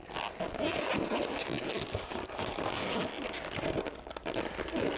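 Latex twisting balloon being handled and twisted, rubber rubbing and crinkling in a dense run of small irregular crackles.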